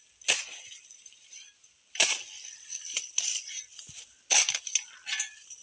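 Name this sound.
hoe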